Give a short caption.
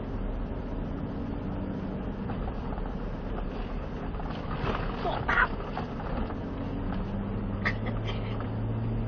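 Cabin sound of a Ford Raptor pickup driving slowly over a rough dirt trail: a steady low engine and tire drone with scattered small knocks and rattles from the uneven ground.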